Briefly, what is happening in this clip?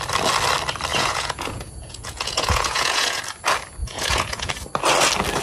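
Dry cat kibble being pushed by hand into plastic bottles: the pellets rattle and the plastic crinkles in uneven bursts with short pauses.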